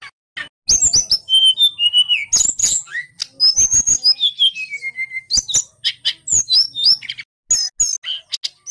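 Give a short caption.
Male hill blue flycatcher (sulingan gunung) singing continuously. It pours out fast, varied whistled phrases of rising and falling notes, with only brief pauses between runs.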